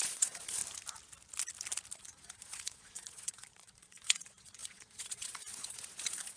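Close rustling and crinkling with many scattered sharp clicks, from handling near the microphone over a keepnet of fish; one louder click comes just before four and a half seconds in.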